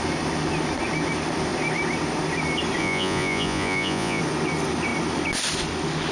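A single firecracker bang about five and a half seconds in, the loudest sound, with a short ringing tail. Before it, a run of about a dozen short, high chirps over a steady low background hum.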